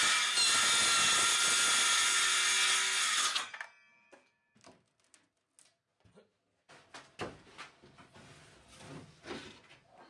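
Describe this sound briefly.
Hilti cordless circular saw cutting through plywood: a long steady cut.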